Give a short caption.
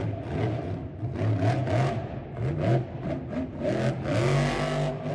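Monster truck's supercharged V8 engine revving hard in repeated bursts, the pitch climbing and falling again and again, with a few brief lulls.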